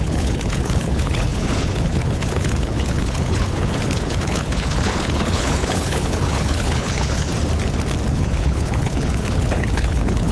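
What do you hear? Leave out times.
Loud, steady rumbling noise with a hiss on top, unbroken and with no distinct events.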